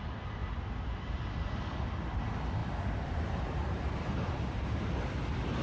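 Southwest Boeing 737's jet engines at takeoff thrust during its takeoff roll: a steady rushing noise that grows louder near the end. Wind gusts on the microphone add a low rumble.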